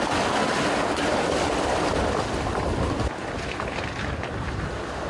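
Land Rover Defender driving through a shallow gravel stream: water splashing and stones knocking under the tyres, with wind on the microphone. It goes quieter a little over two and a half seconds in, heard from further off.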